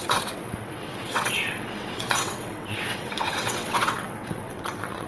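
Dry-roasted whole spices (seeds, peppercorns, dried red chillies, cinnamon sticks) being pushed off a plate into a stainless steel mixer-grinder jar, rattling and clinking against the metal in several short bursts.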